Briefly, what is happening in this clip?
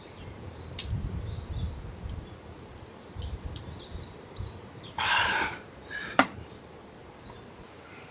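Small birds chirping on and off over a steady outdoor background.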